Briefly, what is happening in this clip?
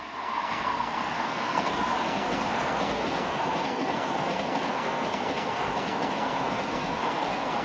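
Keisei 3000 series electric train passing through a station without stopping, its wheels clacking over the rail joints.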